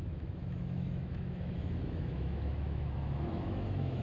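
Husqvarna EE5 electric mini motocross bike ridden at full throttle in power mode 1, its lowest setting: a steady low rumble with no engine note.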